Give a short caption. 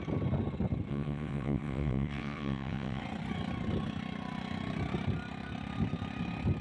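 A vehicle's engine running steadily while on the move.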